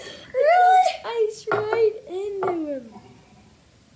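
A boy's high-pitched wordless yelps and shrieks, several cries in quick succession, the last one sliding down in pitch. It is his startled reaction to ice being put on him.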